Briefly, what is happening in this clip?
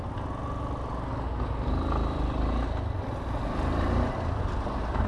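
Motorcycle pulling away and gathering speed: a low engine rumble that grows steadily louder.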